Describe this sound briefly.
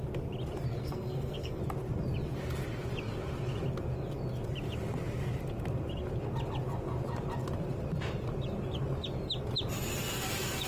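A brood of Muscovy ducklings peeping: many short, high chirps overlapping constantly.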